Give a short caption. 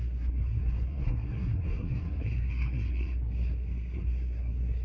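Steady low rumble with a hiss above it aboard a small boat on open sea.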